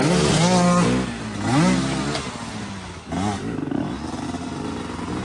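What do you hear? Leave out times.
Dirt bike engine being ridden along a trail, its pitch climbing and dropping again and again with the throttle.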